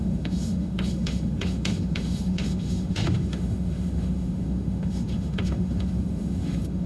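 Chalk on a chalkboard as a diagram is labelled: a quick run of short, sharp taps and scratches in the first three seconds, then a few fainter, softer strokes later on.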